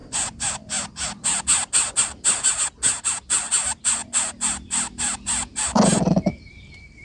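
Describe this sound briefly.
Greater coucal nestling begging.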